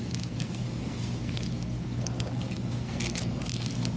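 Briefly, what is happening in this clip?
Crackling, rustling handling noise from the phone rubbing against clothing, made of many small sharp clicks over a steady low hum.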